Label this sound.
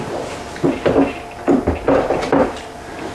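handling noise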